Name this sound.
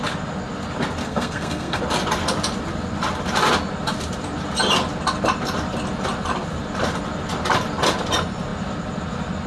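circuit boards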